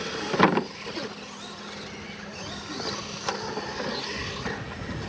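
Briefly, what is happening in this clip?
Radio-controlled monster trucks racing on a dirt track, their motors whining up and down in pitch.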